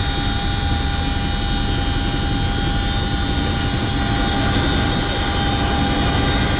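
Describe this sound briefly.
Cabin noise inside a CH-47 Chinook helicopter in flight: a loud, steady drone from its twin turboshaft engines and tandem rotors, with several steady whining tones over it.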